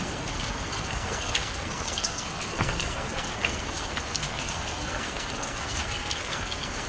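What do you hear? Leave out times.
Steady rain falling, with scattered individual drops ticking sharply on nearby surfaces.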